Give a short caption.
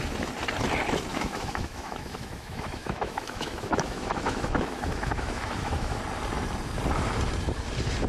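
Wind buffeting the microphone of a camera carried by a mountain biker riding a trail, a loud, gusting rush, with scattered knocks and rattles.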